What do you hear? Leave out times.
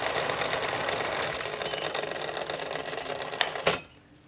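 Water is poured from a cup into a toy concrete mixer's drum of sand and cement.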